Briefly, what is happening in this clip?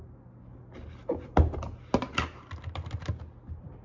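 Typing at a desk.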